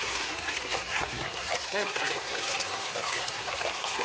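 Small sea waves lapping and splashing around people wading in shallow water, a steady run of irregular little splashes.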